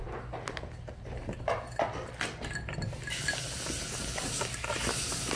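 Kittens pawing and nosing at a plastic puzzle feeder for treats: scattered light clicks and knocks of the plastic domes and pegs. A steady hiss comes in a little before three and a half seconds in.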